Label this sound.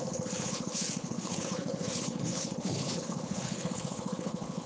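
crop cutter engine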